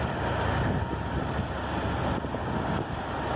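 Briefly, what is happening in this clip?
Semi truck's diesel engine running steadily, mixed with wind buffeting the microphone.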